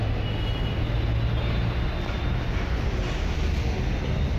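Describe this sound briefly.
Outdoor background noise: a steady low rumble.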